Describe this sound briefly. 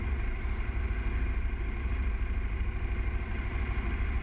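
2000 Aprilia RSV Mille R's V-twin engine running at road speed, under heavy wind buffeting on the fairing-mounted camera's microphone.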